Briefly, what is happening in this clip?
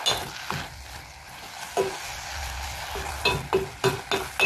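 Wooden spoon stirring diced apples in a stainless steel pot, knocking against the pot many times over a steady hiss of cooking.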